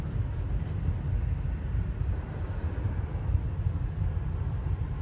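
Car driving at highway speed heard from inside the cabin: a steady low road-and-engine rumble with no distinct events.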